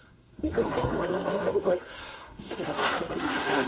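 Air blown through joined drinking straws bubbling in a bucket of foot-soaking water, in two long blows of over a second each.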